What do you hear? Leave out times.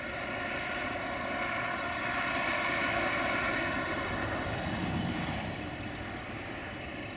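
Diesel engine of an LDE2100 (060-DA) diesel-electric locomotive running as it approaches with a freight train, a steady drone with several tones.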